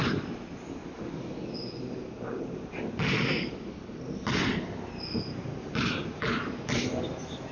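A basketball bouncing on a hard court floor: about seven separate bangs at uneven spacing, each with a short ring after it. The loudest comes about three seconds in, and three come in quick succession near the end.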